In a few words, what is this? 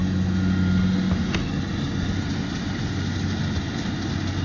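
combine harvester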